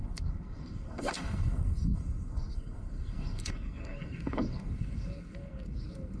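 A light spinning rod whipping through the air in a cast: one sharp swish about a second in, then a dull thump and a few light clicks. Faint soft tones repeat two or three times a second near the end.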